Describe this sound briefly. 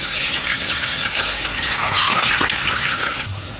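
Spring water running and splashing from a hollow-log spout, louder for long stretches as it pours into a vessel.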